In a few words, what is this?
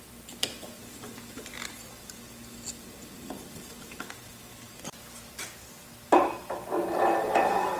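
hand tools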